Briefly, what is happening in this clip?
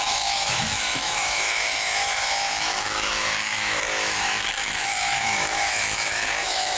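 Handheld electric sheep-shearing clipper running steadily, buzzing as it cuts through a sheep's fleece.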